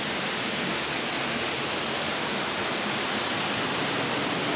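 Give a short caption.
Waterfall pouring down close by, heard from the rock grotto behind the falling water: a loud, steady rush of splashing water with no change.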